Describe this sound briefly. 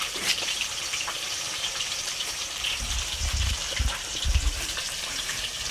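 Steady crackling sizzle of food frying in hot oil, with a few dull thumps as a taro corm is worked against a floor-mounted boti blade.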